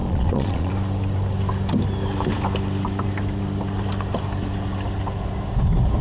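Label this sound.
boat hull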